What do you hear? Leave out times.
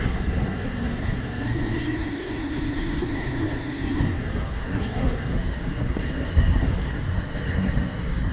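On-board sound of a radio-controlled FPV model plane in flight: the motor and propeller whine under a steady rush of wind on the microphone.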